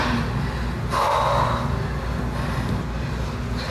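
A woman breathing hard from exertion during a Swiss ball ab workout, with one loud, sharp breath about a second in that lasts about half a second.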